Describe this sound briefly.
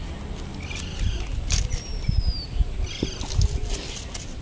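Birds calling.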